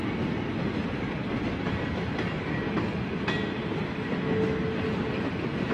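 Open-sided passenger cars of a Shay-hauled train rolling past on the track: a steady rumble with irregular clicks from the wheels and a few brief, faint wheel squeals.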